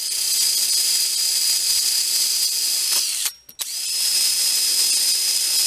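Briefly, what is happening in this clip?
Electric drill spinning a ball-shaped sanding attachment against red cedar as it sands out the inside of a carved wooden shoe. There is a steady high whine over a hiss.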